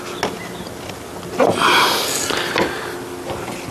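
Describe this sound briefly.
Hammer tapping wooden Langstroth beehive frame parts together.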